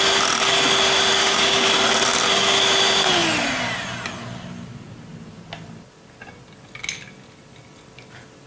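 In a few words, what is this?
hand mixer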